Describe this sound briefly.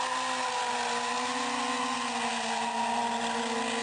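Sport motorcycle engines revving up and down repeatedly as the bikes ride through a bend.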